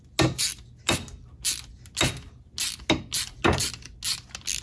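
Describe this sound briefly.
Pliers and a steel bolt clinking and knocking against a bench vise as the damaged bolt is worked by hand.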